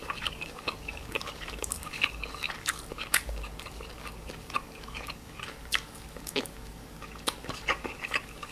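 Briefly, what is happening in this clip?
Close-miked eating of grilled mackerel: crunchy bites into the fish and steady wet chewing.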